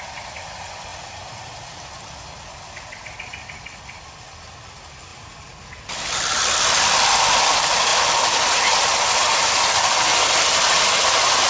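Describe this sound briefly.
Hornby O gauge clockwork locomotives running with a goods train on tinplate track: the steady whirr of the wound clockwork mechanisms and the rattle of wheels on the rails.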